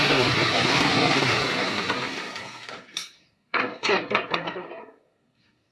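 Sewing machine stitching fabric at a steady speed, slowing and stopping about three seconds in. After a click it runs again briefly and winds down to a stop about five seconds in.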